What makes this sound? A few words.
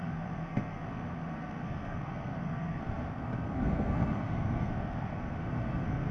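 background noise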